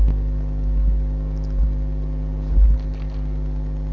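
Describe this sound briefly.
Steady electrical mains hum picked up by the recording microphone.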